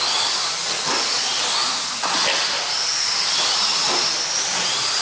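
Several 1/10-scale stock short course RC trucks racing, their 17.5-turn brushless electric motors giving a faint high whine that rises and falls over a steady hiss from the tyres on the clay, with an occasional knock.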